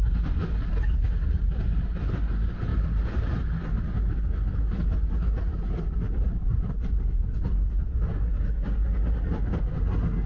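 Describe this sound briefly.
Bus running along a highway: a steady heavy rumble of engine and road noise.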